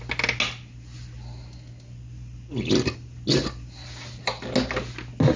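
A plastic squeeze bottle of ranch dressing being squeezed, giving a few short squirts and clicks.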